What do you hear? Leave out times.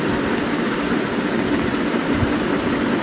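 Steady background noise: an even, constant hiss with no distinct events.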